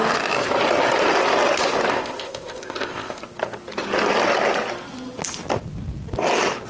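Handling noise from a pink plastic toy car with a doll in it being moved and pushed about: two long stretches of rustling and scraping, then a short sharp scrape near the end.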